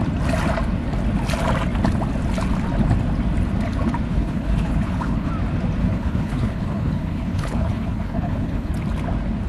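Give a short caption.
River water lapping and splashing lightly against a rocky bank in irregular small slaps, over a low steady rumble.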